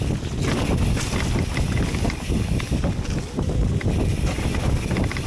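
Electric mountain bike riding down a rough forest trail: tyres rolling over wet leaves and dirt, with irregular knocks and rattles from the bike over bumps and wind buffeting the microphone.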